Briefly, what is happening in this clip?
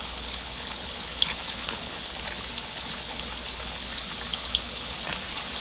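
Cornmeal-coated summer squash slices shallow-frying in hot oil in a cast-iron skillet: a steady sizzle and crackle with scattered sharp pops, as more slices are laid into the oil one by one.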